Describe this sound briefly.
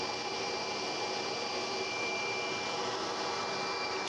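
Steady machine hum and hiss of aquarium equipment such as air pumps and filters.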